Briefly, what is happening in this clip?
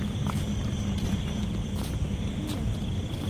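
Crickets trilling steadily at a high pitch over a low steady hum, with scattered soft footsteps on wet paving.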